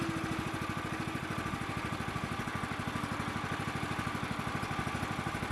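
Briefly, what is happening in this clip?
First start of the Kohler engine on a Woodland Mills HM130MAX bandsaw mill.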